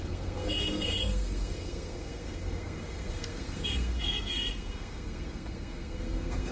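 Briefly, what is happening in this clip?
Heavy diesel engines of an excavator and dump trucks running steadily.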